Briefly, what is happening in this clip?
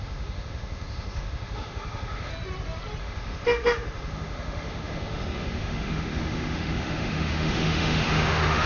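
Tour bus driving past close by with its engine running, sounding its Basuri telolet horn.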